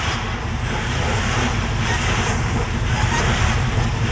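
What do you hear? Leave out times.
Semi-truck tractor stuck in deep snow, its diesel engine running under load as the drive wheels spin.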